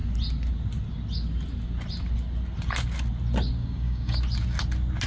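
Short, high animal chirps, repeated about once a second, with a few sharp clicks about halfway through and again near the end, over a steady low rumble.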